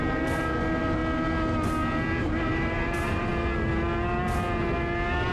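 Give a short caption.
Kawasaki Ninja sportbike's inline-four engine running at high, fairly steady revs under way, over a rush of road and air noise.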